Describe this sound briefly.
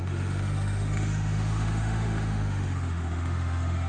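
Swaraj 744 XT tractor's three-cylinder diesel engine running hard as the tractor drives up through loose sand.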